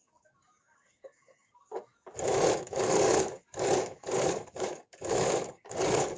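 A domestic sewing machine stitching a blouse seam. It runs in about five short stop-start spurts beginning about two seconds in, with faint handling clicks before it starts.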